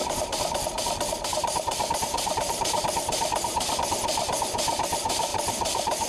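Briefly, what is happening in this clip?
Ride-on live-steam Pacific (4-6-2) locomotive working.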